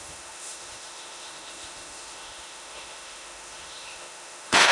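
A single loud gunshot cracks out suddenly near the end and echoes away slowly over about two seconds, after a stretch of quiet open-air background.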